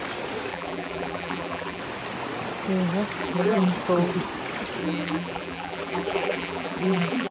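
A steady rushing noise like running water. Voices talk faintly from about two and a half seconds in.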